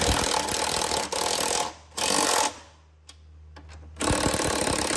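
Impact gun with a 15 mm socket hammering the new strut's mounting nuts down, in three bursts: a long one at the start, a short one just past two seconds in, and another near the end. The nuts are being run down evenly to draw the strut up into place.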